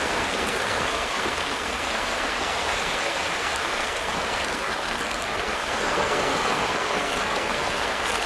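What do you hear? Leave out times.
Steady rain falling: an even rushing hiss with a few faint drop ticks.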